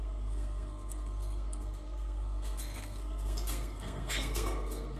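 Pyrrhura conures moving about their cage: faint, scattered clicks and taps of beaks and claws on the wire bars, wooden-and-plastic toys and steel food bowl, busier about halfway through. A steady low hum underneath.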